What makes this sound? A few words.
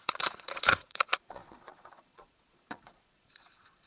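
handling noise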